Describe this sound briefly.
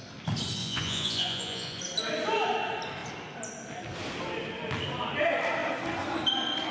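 Basketball being dribbled and bounced on a gym's hardwood floor during a game, with players' voices calling out, all ringing in a large echoing hall.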